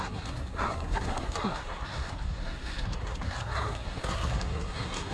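Mountain bike rolling fast down a dirt forest trail: a steady low rumble of tyres on dirt with constant rattling clicks and knocks from the bike over the rough ground. The rider gives short grunts about one and a half seconds in.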